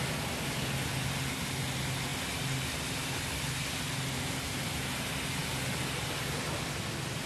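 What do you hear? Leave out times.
High-pressure water jet from a self-service car wash lance spraying steadily, rinsing a car, with a steady low hum underneath.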